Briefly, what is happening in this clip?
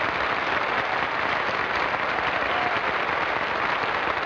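Large audience applauding steadily, heard through the dull, narrow sound of an early-1950s television recording.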